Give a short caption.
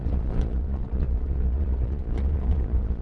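Suzuki Jimny driving along a rough gravel track, heard from inside the cab: a steady deep rumble of engine, tyres and body, with frequent short knocks and rattles as it jolts over the uneven surface.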